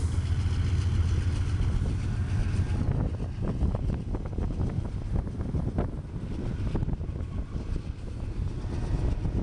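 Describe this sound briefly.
CSX freight trains rolling past: the steady rumble and rattle of freight cars on the rails.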